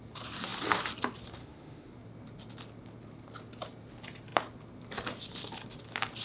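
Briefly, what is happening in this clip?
Parchment paper faintly crinkling and tearing as it is peeled off the sides of a freshly baked sponge cake, in short bursts of rustling and crackles.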